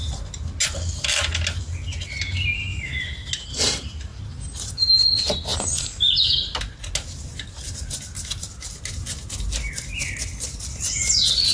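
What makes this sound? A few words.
birds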